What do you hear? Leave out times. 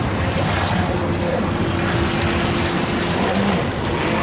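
Brushed electric motor of a radio-controlled boat whining, its pitch rising and falling in short throttle bursts, over a constant wash of road traffic.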